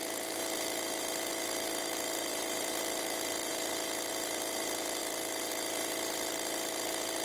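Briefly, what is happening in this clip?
Rhombic-drive Stirling cryocooler running steadily, its built-in electric motor driving the piston mechanism with a continuous mechanical hum and whine made of several steady tones.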